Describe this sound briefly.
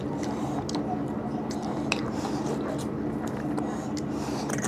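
Close-miked chewing and mouth sounds of people eating mutton curry and rice by hand and gnawing meat off mutton bones: small wet clicks and lip smacks over a steady low hum.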